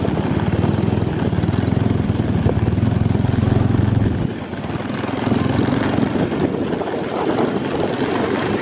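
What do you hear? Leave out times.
Off-road go-kart engine running under way as the buggy drives over a rough dirt track.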